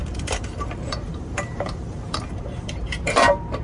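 Scattered light clicks and taps of hands working the screws and metal fittings of a turbo broiler's heating element on its glass lid, with one sharp, louder knock about three and a half seconds in.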